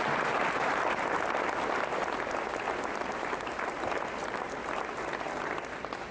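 Audience applauding in a school gymnasium, loudest at the start and tapering off toward the end.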